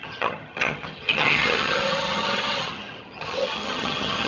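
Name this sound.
power drill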